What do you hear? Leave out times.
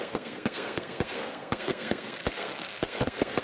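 Aerial fireworks shells bursting in a professional display: a rapid string of sharp bangs and cracks over a dense crackling hiss.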